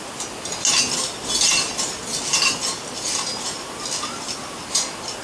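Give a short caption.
Thin metal leaves of a handmade sculpture plant clinking lightly against each other as the plant, pushed by hand, sways on its wire stem.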